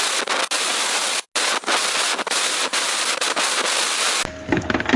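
Compressed-air blow gun hissing steadily as it blows dust and dirt off the in-tank fuel pump's cover, with a couple of brief breaks. It cuts off about four seconds in, followed by a few light clicks and handling noises.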